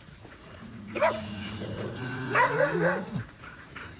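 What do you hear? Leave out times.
Blue Lacy herding dogs barking and whining as they push longhorn cattle, with cattle lowing now and then.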